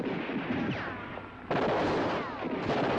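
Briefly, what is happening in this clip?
Heavy gunfire.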